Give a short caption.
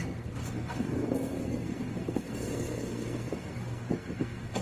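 A freight train's cars (autoracks, covered hoppers and tank cars) rolling past with a steady rumble.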